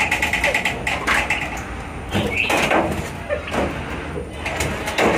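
Common myna calling: a quick rattling run of notes just after the start, a short rising-and-falling note around the middle, and another rattling run near the end.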